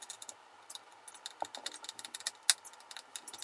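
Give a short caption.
Screws being driven by hand into a cage-stand base board with a screwdriver.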